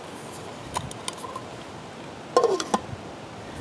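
A few light metal clicks and clinks from an aluminium cook pot's lid and wire handles over a steady faint hiss, with a short, louder clink and brief ring a little past two and a half seconds in.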